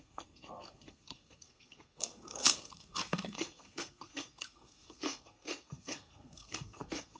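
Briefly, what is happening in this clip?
Close-miked mouth sounds of a person eating by hand: crisp crunching bites and wet chewing.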